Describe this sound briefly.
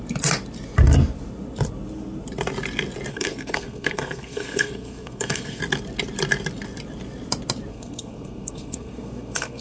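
Handling of a plastic coffee-creamer bottle and cup.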